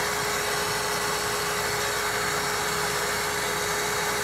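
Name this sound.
miter saw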